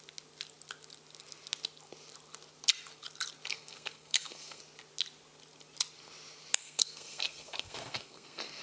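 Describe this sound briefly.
Close-miked biting and chewing of a Beyond BBQ cheeseburger with onion rings inside.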